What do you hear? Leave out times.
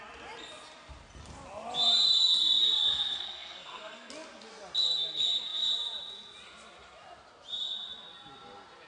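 Referee's whistle.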